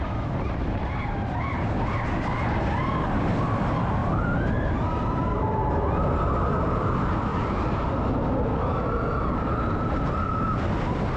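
Roller coaster train running at speed, with a loud rushing of wind and track rumble, and riders screaming and whooping in long cries that waver up and down in pitch.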